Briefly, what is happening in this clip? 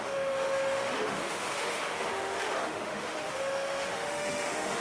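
Long-reach demolition excavator crunching through a concrete apartment block with its hydraulic crusher, concrete cracking and rubble clattering down over the machine's running engine. Short squealing tones come and go throughout.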